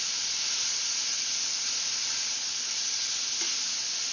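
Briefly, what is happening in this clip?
Saltfish, onions, sweet peppers and scallion sizzling steadily in a frying pan, with a spatula stirring through it and giving short faint scrapes and taps against the pan now and then.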